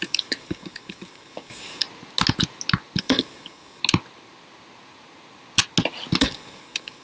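Scattered clicks of a computer mouse and keyboard, a few at a time in small clusters, with a quiet stretch of about a second around the middle.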